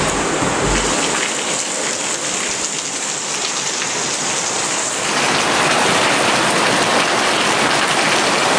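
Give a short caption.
Steady downpour of rain, an even hiss of water falling.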